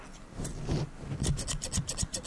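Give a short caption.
Hair-cutting scissors snipping close to the microphone in several bursts of rapid snips with short pauses between, blade strokes cutting through and rubbing against the microphone's fluffy furry cover, which stands in for hair.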